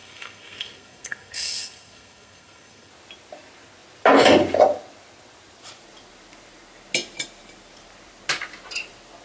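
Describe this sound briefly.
Chickens clucking.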